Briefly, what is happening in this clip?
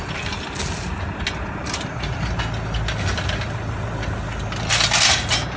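Tractor engine running steadily while a hydraulic bale-loader arm picks up and lifts small square alfalfa bales, with a few short noisy bursts and sharp knocks from the loader and bales.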